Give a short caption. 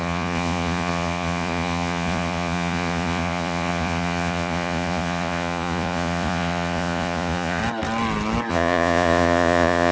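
Stihl two-stroke chainsaw running under load, ripping a log of soft pule wood lengthwise into planks; its pitch wavers steadily as the chain works through the cut.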